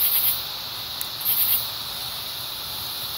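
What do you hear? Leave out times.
Night insects: a steady high cricket trill.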